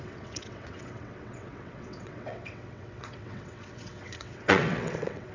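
Scottish terrier puppy chewing and mouthing a toy, with small scattered clicks and rustles. About four and a half seconds in there is one loud, sudden clatter that dies away in under a second.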